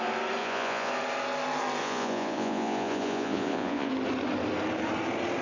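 Engines of several old demo cars racing around an oval, running hard together. Their overlapping pitches rise and fall slowly as the cars come past and move away.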